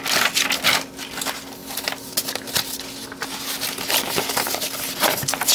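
Crinkling and rustling of plastic sheet and paper being handled and unfolded, with irregular small clicks and taps.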